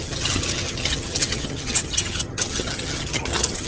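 Foil-lined burger wrapper crinkling faintly as it is handled and opened, over a steady low hum.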